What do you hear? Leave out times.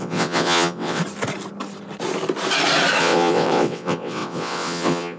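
Cardboard toy box being opened by hand: flaps pulled back, with cardboard scraping and rustling and scattered knocks and clicks.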